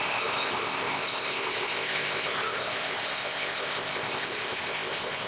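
Stick-beaten hand drums played in a fast, unbroken roll with metal hand percussion jingling over them, a loud steady din with no separate beats standing out.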